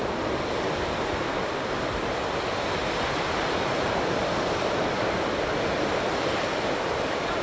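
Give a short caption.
Surf breaking on a sandy beach, a steady wash of noise, with wind buffeting the microphone.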